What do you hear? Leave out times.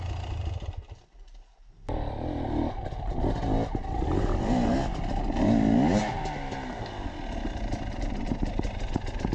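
Enduro motorcycle engines revving hard in repeated bursts on a rock-ledge climb, the pitch sweeping up and down with the throttle.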